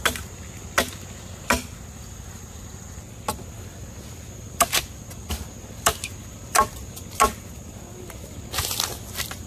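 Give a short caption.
Chopping at a wooden post with a blade: about a dozen sharp, irregular strikes, most of them in the first two thirds.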